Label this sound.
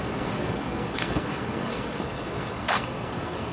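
ambience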